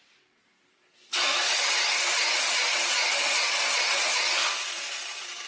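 Toyota 4A-FE 16-valve four-cylinder engine cranked on its starter motor with the spark plugs out, a steady fast whirr for about three seconds. It starts about a second in and fades away near the end. This is the cranking for a wet compression test, with oil added to the cylinder, on a hot engine.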